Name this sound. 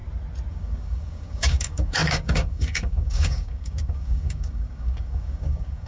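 metal hardware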